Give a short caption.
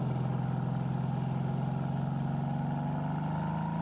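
2015 Mercedes-AMG GT's 4.0-litre twin-turbo V8 exhaust, heard from a microphone outside the boot while driving. The engine's pitch falls and climbs several times as the car slows and accelerates through the gears.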